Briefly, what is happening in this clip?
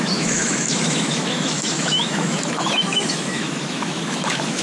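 Small birds chirping repeatedly over a steady outdoor hiss, with scattered faint clicks.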